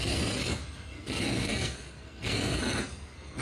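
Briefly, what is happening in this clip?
Freight train of covered hopper cars rolling past at a steady speed.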